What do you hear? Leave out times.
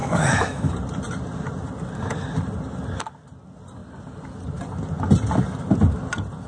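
Hands working a plastic fuel pump module down into a fuel tank through a floor access hole: irregular scrapes, clicks and knocks of plastic against metal, with two brief lulls.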